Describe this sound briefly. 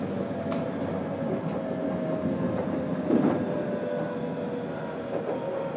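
JR Kyushu 817 series electric train's Hitachi IGBT inverter and traction motors whining, heard from inside the motor car over rail rumble, the tones falling slowly in pitch as the train slows.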